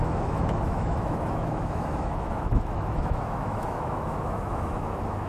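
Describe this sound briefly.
2002 Corvette Z06's LS6 V8 idling steadily through its Borla cat-back exhaust.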